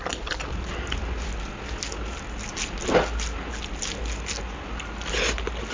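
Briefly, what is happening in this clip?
Close-miked eating sounds played at double speed: rapid wet chewing and smacking, along with hands squishing and mixing rice and curry, as a dense run of quick clicks.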